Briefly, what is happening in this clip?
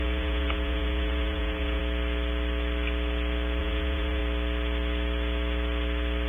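Steady, faint electrical hum made of several fixed tones, with a few soft ticks now and then.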